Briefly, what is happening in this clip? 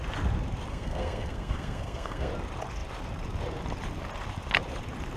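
Wind buffeting a helmet camera's microphone, with scattered clicks and crunches from footsteps and mountain bikes being pushed over stony ground.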